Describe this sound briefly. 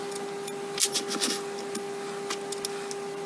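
Irregular metallic clicks and clinks of steel parts and hand tools being handled while the tailstock of a Myford ML10 lathe is fitted to the bed.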